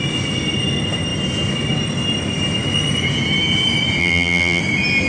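Train wheels squealing against the rails as the coach rolls slowly, a long high squeal over the low rumble of the running gear, with a second squeal tone joining about one and a half seconds in. Flange squeal of this kind is typical of a train taking a curve.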